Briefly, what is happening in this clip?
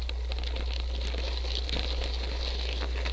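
Cyclocross bike tyres rolling over icy, stony gravel and dirt, with a crackle of small stones and scattered rattles and knocks from the bike. Under it runs a steady low rumble from wind and vibration at the bike-mounted camera.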